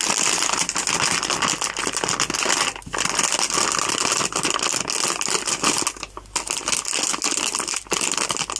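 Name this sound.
plastic bag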